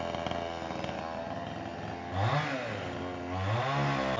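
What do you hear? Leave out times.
Kzubr chainsaw running and cutting into a log on a stump, its engine revving up and down again and again.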